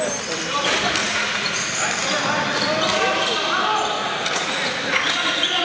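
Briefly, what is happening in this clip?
Ball hockey play on a concrete floor: sticks clacking and the ball striking the floor and boards at irregular moments, with players and spectators shouting throughout.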